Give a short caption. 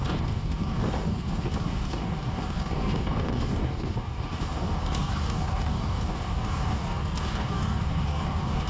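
Steady wind rush and road noise on a bicycle-mounted action camera's microphone while the rider is racing, with a thin steady tone running under it.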